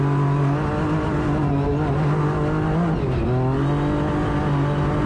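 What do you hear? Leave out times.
Honda Ridgeline Baja race truck's twin-turbo V6 heard from inside the cab at high speed on dirt. The engine note rises and falls repeatedly with throttle and gear changes.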